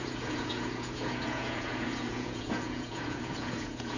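Steady faint water trickle, with a low steady hum underneath.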